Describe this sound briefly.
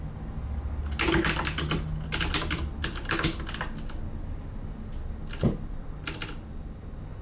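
Typing on a computer keyboard: bursts of rapid keystrokes.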